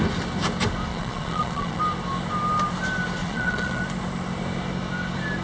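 A bird whistling a string of short, clear notes that step up and down and climb gradually in pitch, over a steady low hum, with a couple of knocks about half a second in.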